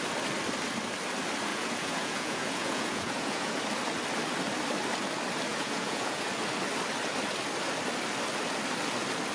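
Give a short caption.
Small creek waterfall cascading over rocks close by: a steady, unbroken rush of splashing, churning water.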